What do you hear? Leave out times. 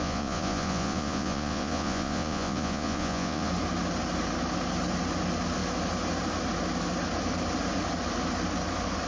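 Heavy diesel engine running steadily.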